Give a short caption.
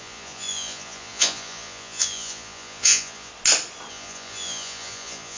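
Sharp, irregular clicks and taps of metal parts being handled as the carburetor and its clamp are fitted back onto a lawn mower engine, about six separate clicks.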